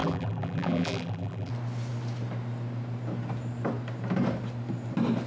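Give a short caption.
Plastic trim panel on a 2001 Volkswagen Beetle's hatch lid being pushed into place by hand: a series of short, sharp snaps and knocks as its retaining clips are pressed in, spaced irregularly.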